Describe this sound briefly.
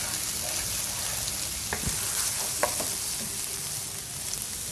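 Hot oil sizzling as tinned tomato paste fries with onions, garlic and ginger in a pan.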